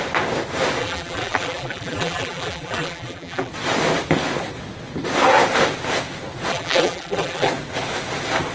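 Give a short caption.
Bubble wrap crinkling and rustling as it is trampled underfoot in Birkenstock sandals, with irregular sharp pops and cracks of bubbles bursting.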